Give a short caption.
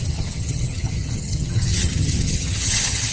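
Food sizzling as it fries in a pan over a small twig stove, a steady hiss with a few knocks and taps.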